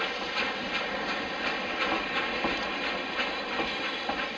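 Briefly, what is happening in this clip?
Diesel rail motor running along the track: a steady running noise with many irregular clicks from the wheels on the rails.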